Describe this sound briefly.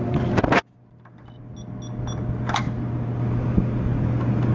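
Hotel key-card door lock beeping.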